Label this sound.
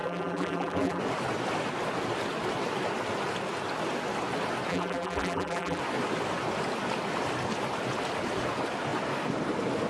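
stream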